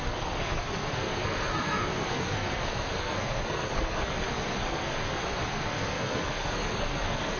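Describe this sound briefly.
Steady rush of Horsetail Falls' water pouring down a cliff.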